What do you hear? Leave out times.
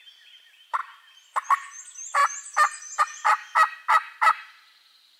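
A run of loud turkey yelps: two single notes.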